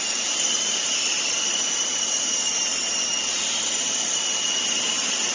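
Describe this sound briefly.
Long-nosed butane lighter burning: a steady gas hiss with faint wavering whistles riding on it.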